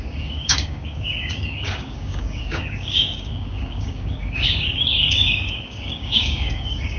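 Small birds chirping and twittering in scattered short bursts, over a steady low rumble of background noise.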